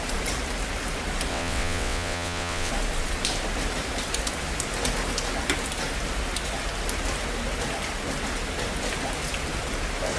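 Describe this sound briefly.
Heavy rain falling steadily: a dense, even hiss with many close individual drops ticking sharply through it.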